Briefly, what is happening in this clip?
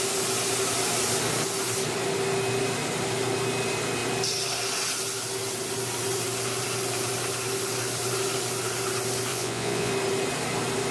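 Belt grinder running steadily while a knife's wooden handle scales and pins are ground flush to the tang.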